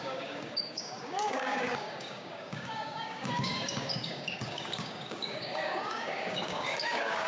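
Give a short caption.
Basketball game sounds in a school gym: a ball dribbling and bouncing on the hardwood floor, with players' and spectators' voices echoing around the hall.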